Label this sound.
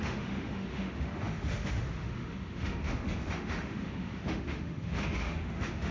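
freight train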